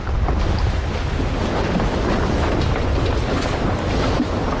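Wind buffeting the microphone aboard a sailboat under way: a steady low rumble with a hiss above it.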